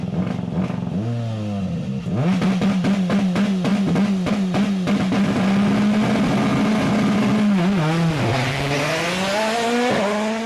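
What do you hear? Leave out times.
Ford Puma Rally1 car's turbocharged four-cylinder engine running at a standstill with its anti-lag system on: a rapid string of sharp bangs and pops over the idle.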